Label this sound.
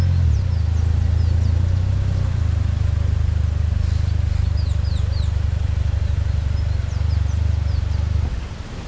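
car engine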